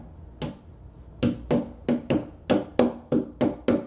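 Claw hammer driving the two nails of a bed foot into the edge of an IKEA Malm bed side panel: about a dozen sharp strikes that quicken toward the end, each leaving a brief ring in the panel.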